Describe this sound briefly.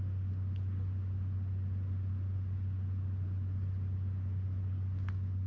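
A steady low hum, like a machine running, unchanged throughout, with a few faint clicks.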